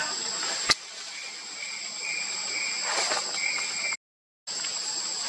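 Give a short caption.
Steady high-pitched buzzing of insects.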